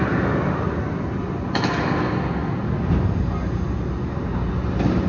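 Tour tram rolling along with a steady low rumble. Two sharp knocks, one about one and a half seconds in and one near the end.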